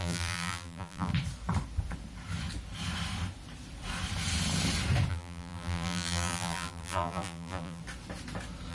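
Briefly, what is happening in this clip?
Homemade cardboard-tube drawing machine being pulled and rolled across paper on a wooden board: irregular scraping and rustling with scattered light knocks as the tube bumps and is handled.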